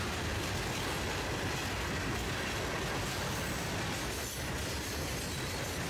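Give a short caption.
Florida East Coast Railway freight train of hopper cars rolling past close by.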